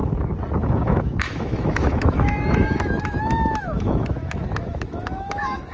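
A starting pistol cracks about a second in to start a 400 m race, followed by spectators' long drawn-out shouts and rhythmic clapping, about four claps a second, over a steady low rumble of wind on the microphone.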